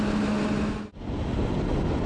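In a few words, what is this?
ski lift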